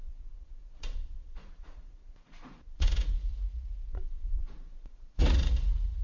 Glass Bounce
The reverberation of a pane of flexible glass being hit lightly. Originally used as a magic barrier. Recorded on a Zoom H4N
barrier, glass, bounce, wobble, impact